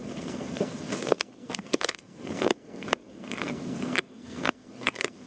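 Doberman chewing a whole raw quail, with irregular sharp crunches and cracks of the small bird's bones breaking between its teeth, about eight loud crunches with quieter chewing between.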